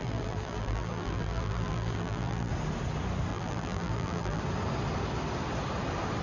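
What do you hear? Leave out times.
Steady road traffic noise: cars and taxis driving past on the street.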